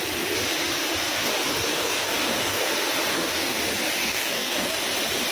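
Water rushing steadily over a shallow rocky cascade, a constant even roar with no breaks.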